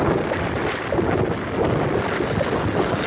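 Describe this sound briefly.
Wind buffeting the microphone over the steady road noise of a car driving at speed, heard from inside the car, with frequent gusts.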